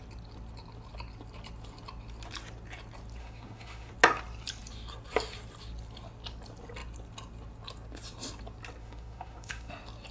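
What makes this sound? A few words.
eating noodles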